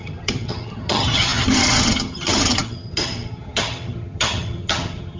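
Black+Decker cordless drill run in short trigger bursts, each spinning up and dying away, as it drives a metal hook into a plywood board. It does this about a dozen times, loudest about one and a half seconds in.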